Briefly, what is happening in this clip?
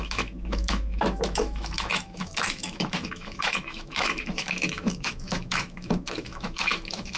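A person chewing a mouthful of chewy squid close to the microphones: a steady run of wet smacking and clicking mouth sounds.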